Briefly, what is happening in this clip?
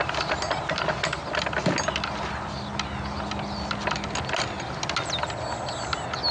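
A wooden ranch gate with a metal bolt latch rattling, clinking and knocking as people climb over it. The knocks come scattered.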